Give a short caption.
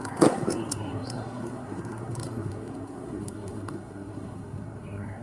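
The hum of a large church tower bell fading away after a clock stroke, with no new stroke.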